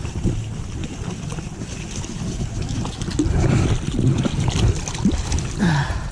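A hooked trout thrashing and splashing at the surface of a stream as it is played in toward a landing net, with irregular splashes and water sloshing, busiest a little past halfway.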